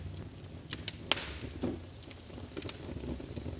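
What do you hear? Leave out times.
Crackling fire.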